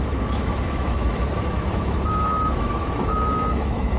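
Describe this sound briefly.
Fire engine's diesel engine running as the truck backs up.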